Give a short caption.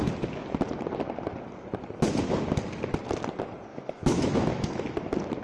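Many fireworks going off together.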